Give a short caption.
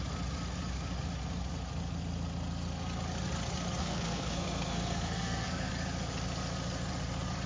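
Volkswagen four-cylinder petrol engine idling steadily, heard up close in the open engine bay.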